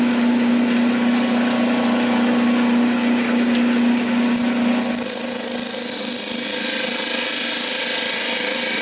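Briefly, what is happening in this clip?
Southern yellow pine spinning on a wood lathe and being cut with a hand-held turning tool: a steady hum under a scraping, shaving hiss.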